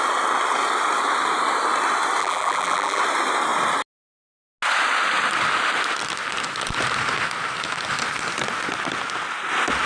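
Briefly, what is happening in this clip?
Steady rain hissing.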